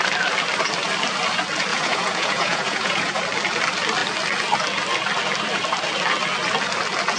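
Steady, crackly hiss of background noise with no distinct source, broken by a single sharp tick about four and a half seconds in.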